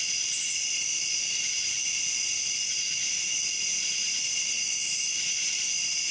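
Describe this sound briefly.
Night insect chorus of crickets and katydids: a steady, high, unbroken trill.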